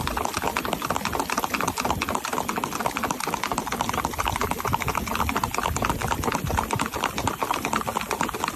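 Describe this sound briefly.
A horse's hooves clip-clopping on asphalt: a rapid, steady stream of hoofbeats as it moves along the road at a brisk, even pace.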